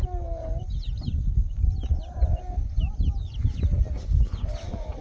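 Domestic fowl calling: a few short pitched clucking calls near the start, in the middle and near the end, with many small high falling chirps throughout, over a low rumble.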